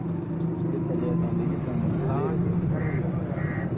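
Steady low drone of an idling engine under scattered voices of people talking.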